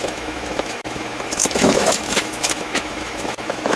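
Scissors snipping plastic packing straps around a cardboard box, with scattered light clicks and brief rustles as the straps and carton are handled.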